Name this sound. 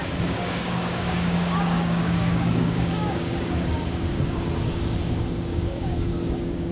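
motorboat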